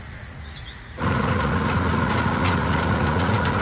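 A vehicle engine running steadily, cutting in abruptly about a second in; before it, a low rumble of street background.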